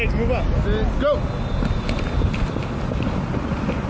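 Distant shouted calls from players, a few short calls in the first second and a half with the loudest about a second in, over a steady low rumble of wind on the microphone.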